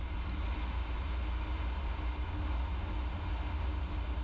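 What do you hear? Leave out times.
Motorcycle being ridden, its engine running steadily under a heavy low rumble of road and wind noise, with no change in pace.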